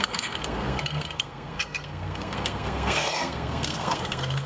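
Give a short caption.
Small metal and plastic parts clicking and clattering as they are handled and set down on a router table top, over a steady background hiss.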